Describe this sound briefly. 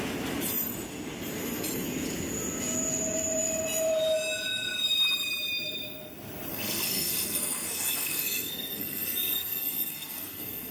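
Autorack cars of a CSX freight train rolling past: a steady rumble of steel wheels on the rails.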